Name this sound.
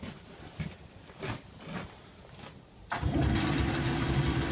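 lathe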